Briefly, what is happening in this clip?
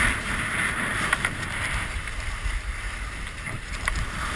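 Skis hissing as they slide and carve over snow.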